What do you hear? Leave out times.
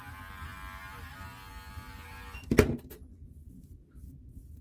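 Electric beard clippers running with a steady hum as they cut through a long beard.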